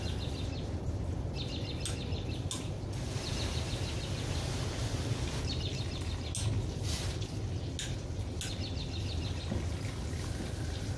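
Water from a garden hose spray nozzle hissing and spattering on a car's soapy body and windshield as it is rinsed, over a steady low rumble, with a few sharp clicks. A small bird chirps in short repeated trills.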